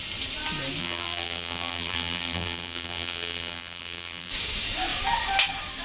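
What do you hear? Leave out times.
Butter sizzling as it melts in hot oil in a steel wok.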